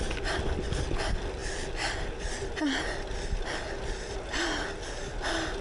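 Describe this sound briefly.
Bicycle riding noise, with wind rumbling on the microphone and tyre noise, under a cyclist's hard, rapid breathing.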